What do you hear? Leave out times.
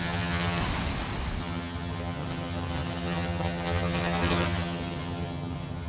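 Ocean surf breaking on lava rocks: a steady rush of churning water.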